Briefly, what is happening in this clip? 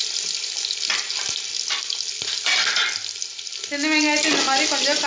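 Chopped shallots sizzling in hot coconut oil with popped mustard seeds in an aluminium pot, a steady crackling hiss. A metal spoon stirs them and clicks against the pot a few times.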